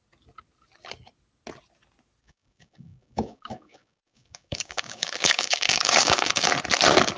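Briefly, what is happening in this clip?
Foil wrapper of a trading-card pack torn open by hand: a few light clicks of cards being handled.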